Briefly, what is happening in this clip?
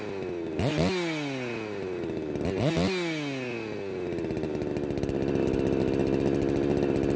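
Ported Husqvarna 359 two-stroke chainsaw with a 3/4-inch tube muffler mod, running steadily at idle.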